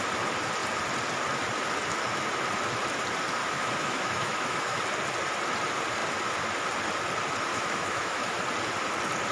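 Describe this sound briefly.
Heavy rain pouring down in a dense, steady hiss.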